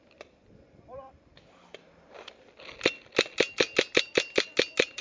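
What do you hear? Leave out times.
Paintball marker firing.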